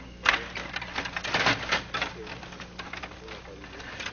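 Rapid clicking and clattering of a Stiga table hockey game in play: the metal control rods are pushed and twisted, and the plastic players strike the puck. The clicks come thickest from about half a second to two and a half seconds in, then thin out.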